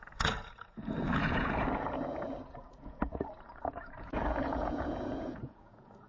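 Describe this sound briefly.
Scuba diver breathing through a regulator underwater.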